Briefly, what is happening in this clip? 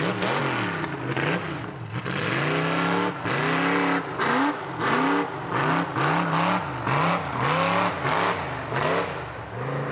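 A Ford Bronco mud truck's engine revving hard.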